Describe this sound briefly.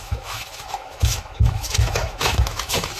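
A deck of oracle cards being shuffled by hand: an irregular run of soft slaps and clicks as the cards strike and slide against each other.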